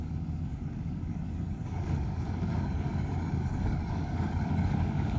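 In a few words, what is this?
diesel engine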